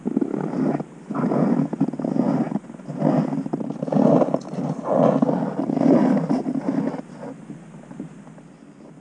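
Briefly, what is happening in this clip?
Muffled talking, too unclear to make out.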